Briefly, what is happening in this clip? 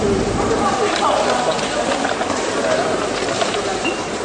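Indistinct voices talking in the background over steady ambient noise, with a few faint clicks.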